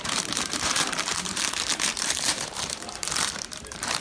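Foil crisp bag being pulled open and crinkled by hand: a dense run of crackles, with a few louder ones about halfway through.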